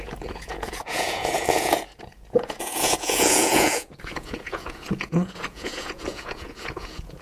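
Instant cup ramyeon noodles slurped straight from the cup: two long, noisy slurps about a second and a half and two and a half seconds in, then softer mouth sounds of chewing.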